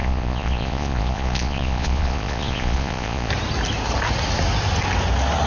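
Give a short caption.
Outdoor background noise.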